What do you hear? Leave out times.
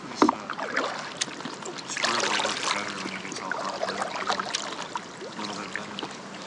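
Kayak paddle strokes.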